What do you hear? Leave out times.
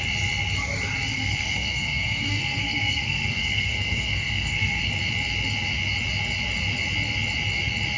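Steady, high-pitched chorus of insects droning without a break, with a fast even pulsing in its highest notes.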